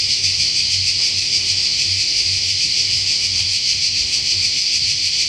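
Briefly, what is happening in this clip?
Chorus of cicadas singing continuously in pine woodland: a dense, steady, high-pitched buzzing drone that never pauses or changes.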